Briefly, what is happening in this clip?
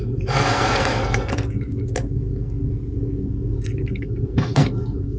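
A stiff-turning ShengShou 3x3 speed cube being turned fast, its plastic layers clacking in dense runs of clicks.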